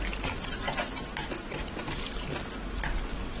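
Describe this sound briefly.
Chopsticks working through a pan of saucy instant ramyeon noodles, faint, with a few light clicks of the chopsticks against the pan and bowl.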